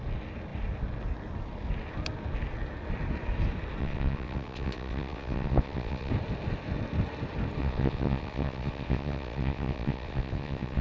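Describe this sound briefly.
Wind rushing over the microphone and road noise from an e-bike ride, a heavy fluttering rumble that swells and eases, with a few sharp clicks and a couple of faint short rising whines.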